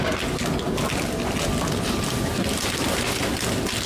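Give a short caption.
Boxer puppies scuffling at play on a tile floor: many scattered clicks and scrabbles of claws and toys.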